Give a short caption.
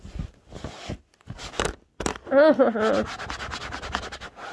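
A container of thin, watery clear face mask being handled and shaken, the liquid sloshing about with rubbing and quick rhythmic rattling strokes.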